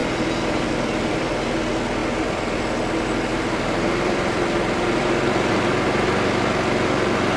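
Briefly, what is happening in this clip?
A McCulloch walk-behind petrol lawnmower's small Tecumseh-carburetted engine runs steadily with its new primer bulb and air filter fitted.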